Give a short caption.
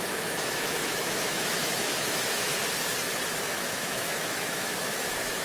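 Gentle rain falling steadily, an even hiss of drops on leaves and surfaces.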